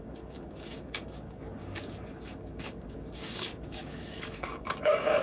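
Paper wrapper being torn and slid off a drinking straw, faint rustles and small clicks. Near the end the straw is pushed into the drink cup with a short squeaky rub.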